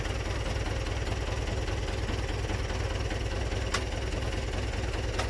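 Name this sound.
tractor engine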